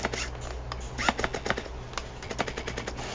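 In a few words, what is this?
lens autofocus motor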